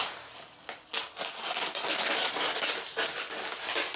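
Plastic stretch wrap and cardboard packaging crinkling and tearing as a parcel is cut open by hand with a knife, in a run of short scratchy bursts.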